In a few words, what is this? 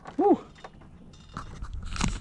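handling noise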